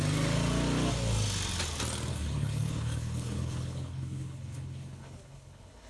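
A motor vehicle engine revving up as it accelerates, with a sudden drop in pitch about a second in like a gear change. It then runs on more steadily and fades away near the end.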